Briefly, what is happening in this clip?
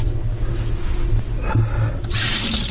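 Deba knife tip scraping along the skin of a whole chub mackerel in repeated short strokes, clearing the slime and fine scales from its surface.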